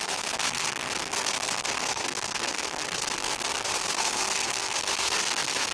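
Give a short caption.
Motorcycle cruising at a steady speed: a steady engine tone under heavy wind rush on the onboard camera's microphone. The recording is overdriven, its audio gain set a little too high.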